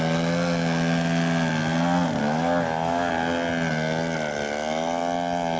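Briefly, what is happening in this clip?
Radio-controlled 3D aerobatic plane's two-stroke gas engine running hard, its pitch wavering up and down continuously with the throttle as the plane hovers and manoeuvres close by.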